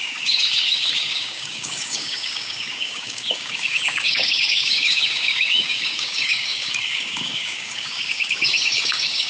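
Several songbirds singing and calling at once in an overlapping chorus, with quick chirps and a fast trill about four seconds in and another near the end.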